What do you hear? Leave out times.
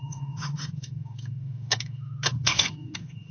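Toyota Corolla plastic interior door handle assembly clicking and knocking as it is handled and turned over.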